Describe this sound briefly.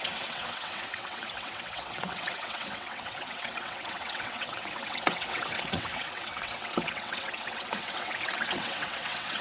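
Chicken livers sizzling as they fry in oil in a pot: a steady hiss with a few sharp pops.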